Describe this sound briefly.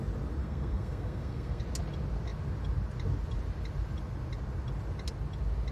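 Car driving, heard from inside the cabin.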